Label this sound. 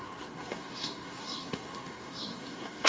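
bird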